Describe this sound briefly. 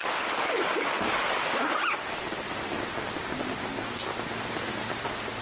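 Heavy rain falling steadily, with many scattered sharp taps of drops.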